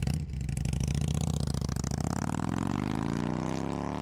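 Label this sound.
motorcycle engine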